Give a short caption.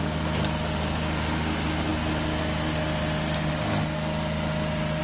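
McConnel Robocut tracked flail mower running steadily as it cuts rough grass, engine and flail rotor going together.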